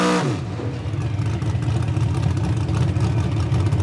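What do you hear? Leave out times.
Small-block V8 engine of a 4x4 pulling truck revving up hard as the truck launches with a 40,000-pound weight sled.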